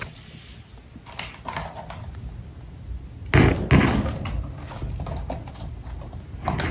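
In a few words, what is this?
kitten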